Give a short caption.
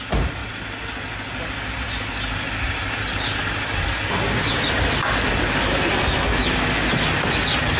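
Outdoor street ambience.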